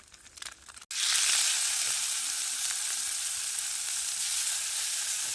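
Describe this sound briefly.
Marinated meat and sauce sizzling loudly in a frying pan on a portable butane stove, stirred with chopsticks.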